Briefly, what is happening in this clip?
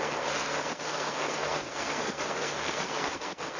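Steady rush of water and wind from a moving boat, with a low, even engine hum beneath.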